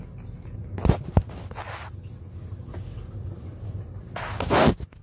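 Handling noise as a phone camera is moved about: two quick knocks about a second in, then rustling, with a louder rustle of fabric and movement near the end.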